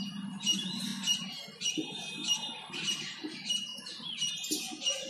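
Marker squeaking on a whiteboard while words are handwritten: a string of short, faint, high-pitched squeaks, one with each pen stroke.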